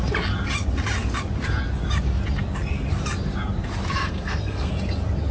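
A rat squeaking in short, irregular squeaks, several a second, over a steady low hum.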